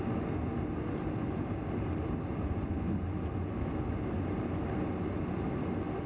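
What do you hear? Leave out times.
Steady cabin noise inside a four-engined Boeing 747 taxiing: the engines running at low power under a continuous low rumble of the wheels rolling over the taxiway.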